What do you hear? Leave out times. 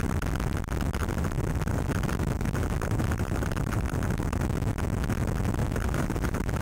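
Steady wind rush over a motorcycle-mounted microphone at road speed, with motorcycle engines running underneath it.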